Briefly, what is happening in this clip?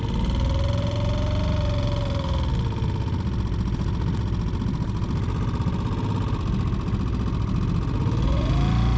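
Small single-cylinder four-stroke outboard (Mercury F3.5, Tohatsu-built) running under way at low speed.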